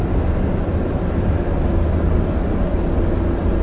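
A car cruising on an expressway: a steady low rumble of tyres and engine, with a faint even hum.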